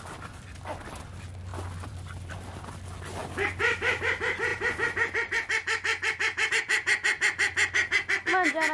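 Ducks quacking in a fast, regular run of loud calls that starts about three and a half seconds in and keeps going, with another call sliding in pitch near the end. Before that there is only a low steady rumble.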